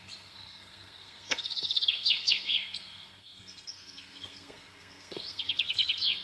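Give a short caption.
A bird singing.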